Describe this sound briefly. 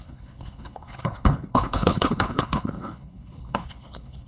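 Crumbled pressed eyeshadow being tapped out of a plastic palette onto slime.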